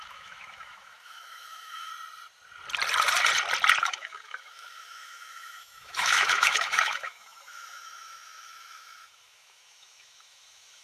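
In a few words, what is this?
water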